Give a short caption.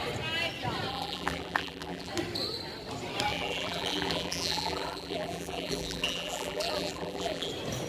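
Basketball being dribbled and bouncing on a gym's hardwood floor, repeated knocks, mixed with indistinct voices of players and spectators echoing in the hall.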